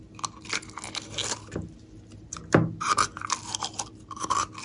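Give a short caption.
Slime being handled: yellow jelly slime squeezed out of a small plastic jar and pressed by hand into a tray of slime.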